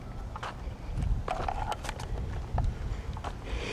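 Footsteps of a person walking outdoors, with irregular knocks and bumps from a handheld camera being carried.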